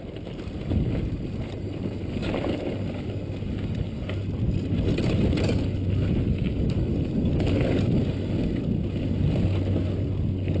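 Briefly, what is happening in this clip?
Mountain bike riding fast down a dirt singletrack, heard from a chest-mounted GoPro: a continuous muffled rumble of tyres on dirt, broken by frequent sharp clatters and knocks from the bike over bumps.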